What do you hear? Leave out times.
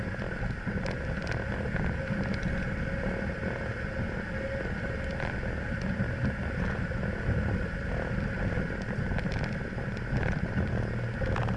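Off-road vehicle driving slowly over a loose stony riverbed: steady engine hum with tyres crunching and many small knocks and clicks from the stones.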